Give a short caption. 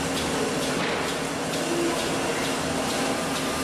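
Haas SL-20 CNC lathe running: a steady machine whir with several steady tones held under it, unchanging in level.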